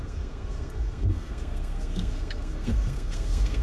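Low rumble of a car heard from inside the cabin as it idles and creeps forward, with a thump about a second in.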